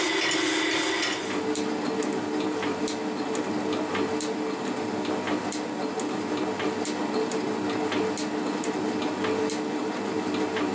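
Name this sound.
metal shaper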